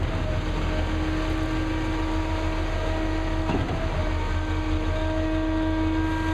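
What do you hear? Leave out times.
Heavy diesel engine of a concrete pumping truck running steadily, with a pitched whine that fades in and out.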